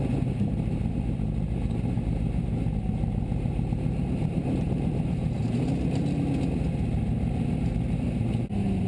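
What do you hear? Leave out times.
A Formula Offroad buggy's engine heard from inside the cockpit, running steadily at low revs with a couple of light blips.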